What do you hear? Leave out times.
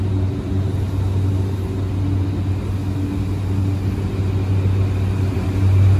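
A JR East E235 series 1000 electric train standing at the platform, giving a steady low electrical hum.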